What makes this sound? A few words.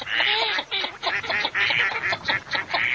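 duck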